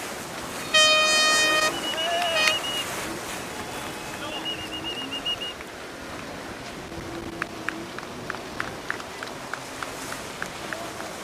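A horn blast about a second in, lasting about a second, then shorter, higher wavering horn or whistle tones, over steady wind and water noise. Near the end comes a quick run of light taps, about three a second.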